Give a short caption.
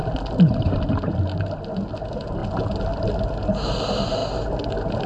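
Scuba diver breathing through a regulator underwater.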